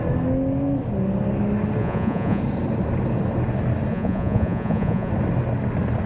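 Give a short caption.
Toyota Supra A90 engine, on the stock exhaust with an aftermarket downpipe, heard from the cabin with the windows down.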